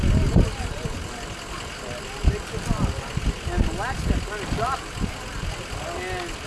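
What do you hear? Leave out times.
Distant, indistinct voices of several people calling out in short rising-and-falling calls.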